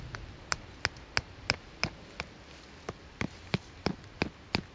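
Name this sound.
clicks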